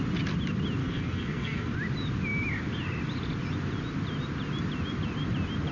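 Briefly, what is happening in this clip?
A small songbird singing rapid runs of short, repeated high chirps over a faint steady rumble of wind on the microphone.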